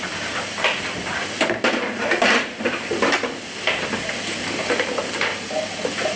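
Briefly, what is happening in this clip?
A metal roasting tray of vegetable cubes being handled on a gas hob and turned with a wooden spoon, giving repeated knocks and scrapes. Under them runs the steady sizzle of onions and peppers frying in a pan.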